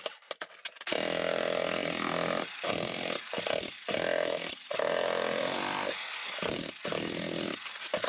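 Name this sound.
jackhammer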